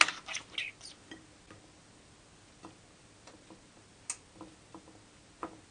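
A short clatter as bread is handled on a ceramic plate at the start, then a few scattered light clicks and taps.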